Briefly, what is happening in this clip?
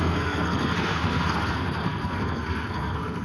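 Auto-rickshaw's small engine running steadily while driving, heard from inside the open cabin along with road noise.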